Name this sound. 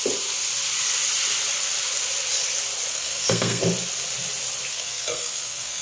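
frying oil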